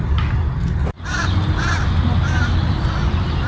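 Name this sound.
wind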